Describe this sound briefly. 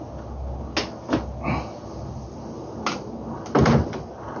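Irregular clicks and knocks of tools and parts being handled while working on a car door handle assembly.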